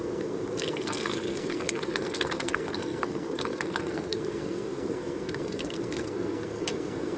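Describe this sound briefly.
Thick carrot and ginger soup poured from a camping pot into small bowls, splashing and dripping in two spells.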